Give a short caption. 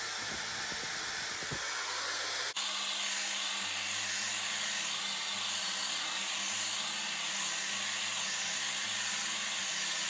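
CREATE ION YURE DORA-FV hair dryer switched on with a click and running steadily, its nozzle set to swing side to side.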